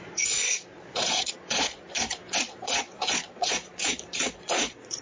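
Roasted pistachios tipped from a glass bowl onto a wooden cutting board with a brief rattle, then a knife chopping them on the board in a steady run of about ten sharp chops, two to three a second.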